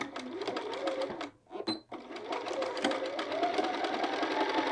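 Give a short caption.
Bernina sewing machine stitching through layers of heavy fabric in several runs.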